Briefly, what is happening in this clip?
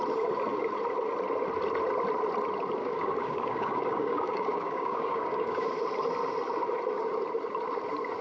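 Underwater sound in a swimming pool, recorded by a submerged camera.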